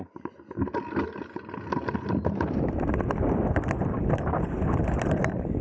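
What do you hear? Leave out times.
Dirt jump bike rolling fast down a steep dirt chute: tyres running over loose dirt and leaf litter, the chain and frame rattling and knocking over the bumps.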